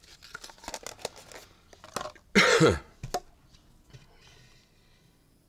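A person coughing once, loudly, about two and a half seconds in, with a smaller follow-up a moment later, after a run of light scratchy clicks.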